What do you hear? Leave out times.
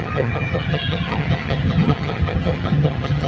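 Gas stove burner flame giving a faint, uneven low rumble while okra is held over it to roast.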